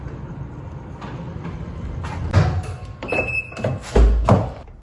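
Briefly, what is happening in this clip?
A handful of heavy thunks and knocks, door sounds among them.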